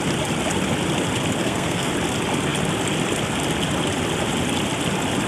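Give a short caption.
Rushing stream water, a steady hiss.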